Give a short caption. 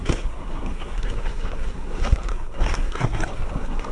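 Mountain bike descending a rough dirt trail: steady wind buffeting on the camera microphone over the rolling tyres.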